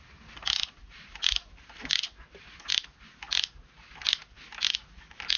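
Ratchet wrench on the crankshaft bolt clicking in short bursts, about eight strokes spaced roughly two-thirds of a second apart, as it is swung back and forth to turn the Genesis Coupe 2.0 engine over by hand. The crank is being rotated through two full turns to confirm the freshly set timing chain lines up.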